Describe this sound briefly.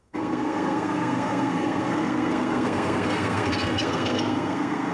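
A click.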